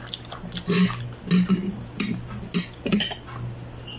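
Small clicks and taps of a meal eaten by hand, fish bones picked apart over a plate with utensils and dishes knocking lightly, about eight short sounds spread over a few seconds above a steady low hum.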